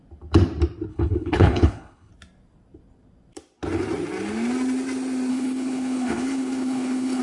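A plastic blender jar knocks down onto a high-powered countertop blender's base a few times. About three and a half seconds in, the blender motor starts, rises in pitch over about a second, then runs steadily as it purées avocados, cream, cilantro and pickled vegetables into a dip.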